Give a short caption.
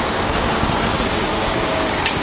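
1989 Toyota Celica GT4's turbocharged four-cylinder engine running hard at speed, heard from inside the cabin under loud, steady road and wind noise, with a few sharp ticks.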